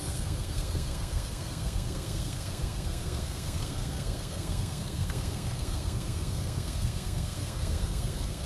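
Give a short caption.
Steady road noise inside a car cruising at highway speed on a wet road: a low rumble with a hiss of tyres on the wet surface.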